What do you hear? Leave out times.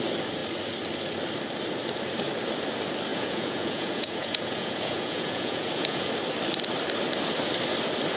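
Road bicycle rolling along a road, picked up by a handlebar-mounted camera: steady tyre and wind rush.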